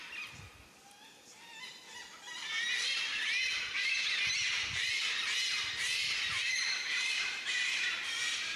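A flock of birds squawking. A few scattered calls come first, one of them sliding down in pitch near the start. From about two seconds in, a loud, dense, overlapping chatter sets in and pulses about twice a second.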